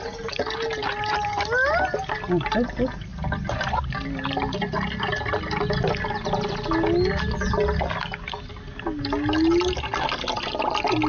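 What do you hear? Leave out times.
Wet squishing of watermelon pulp squeezed by hand through a steel mesh strainer, with juice trickling into a steel pot, and frequent small clicks and knocks against the steel vessels.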